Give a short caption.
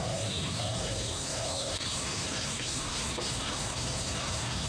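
Birds calling in the background.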